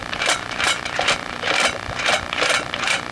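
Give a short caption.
Sewer inspection camera on its push cable being worked through a drain trap.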